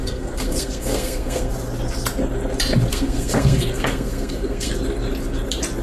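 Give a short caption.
Close-up eating by hand: fingers squishing rice and curry on steel plates, wet chewing and lip smacking as small scattered clicks.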